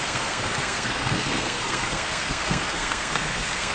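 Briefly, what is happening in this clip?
Thunderstorm.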